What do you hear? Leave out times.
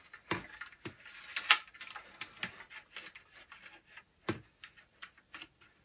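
Irregular clicks, taps and rustles of plastic fan-housing parts and motor wiring being handled during disassembly.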